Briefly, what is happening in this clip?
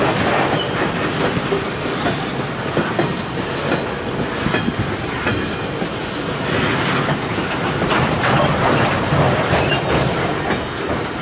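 Coal hopper cars of a long freight train rolling past, their steel wheels clattering over the rail joints in a steady clickety-clack.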